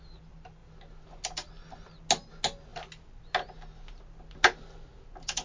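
Ratcheting torque wrench clicking in short, irregularly spaced single clicks as a motorcycle front brake caliper mounting bolt is wound in and tightened toward 27 newton metres. The loudest click comes near the end.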